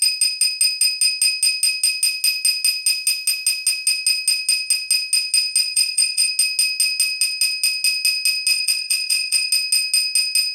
Sound effects > Other
Glass applause 19
Rode, indoor, stemware, wine-glass, Tascam, FR-AV2, NT5, individual, XY, person, clinging, cling, glass, single, solo-crowd, applause